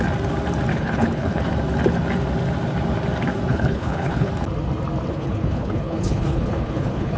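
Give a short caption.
Thick stew boiling and bubbling in a stainless steel pot.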